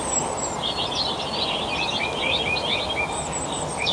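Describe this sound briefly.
Small birds chirping and singing throughout.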